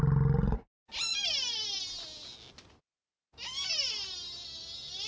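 Animal calls: a short, deep, loud grunt, then two long high-pitched cries that fall and waver in pitch.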